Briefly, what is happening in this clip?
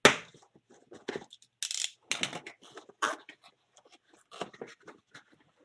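Cardboard shipping case being handled and opened by hand: flaps folded back and the inner boxes slid out, with irregular scraping, tearing and rustling of cardboard and short knocks.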